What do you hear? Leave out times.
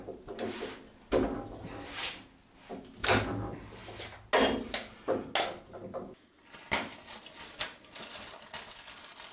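Small steel machine parts being handled: irregular clicks, scrapes and knocks of metal on metal as a ball screw's drive sleeve and washers are fitted into a steel housing block.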